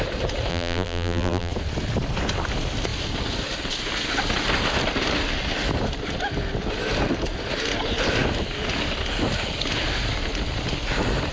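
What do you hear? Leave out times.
Wind rushing over the camera microphone of a mountain bike on a trail ride, over a steady low rumble from the tyres and frequent knocks and rattles from the bike on rough ground.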